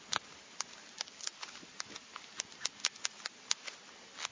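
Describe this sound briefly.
Pressure flaking of a flint arrowhead: sharp, irregular clicks as small flakes snap off the edge under the flaker's tip.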